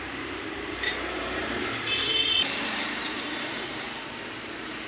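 Steady background noise with a few light metal clicks as the front-fork spring and rod are fitted into the fork tube, and a short high beep about two seconds in.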